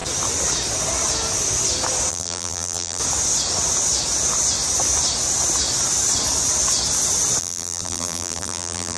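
A chorus of cicadas buzzing high in a steady rhythm, about two pulses a second, fading near the end. Underneath runs a steady low rushing noise.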